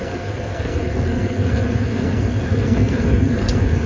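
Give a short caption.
A vehicle driving slowly along a narrow, uneven road: a steady low engine and road rumble with a faint hum, and a few knocks from bumps.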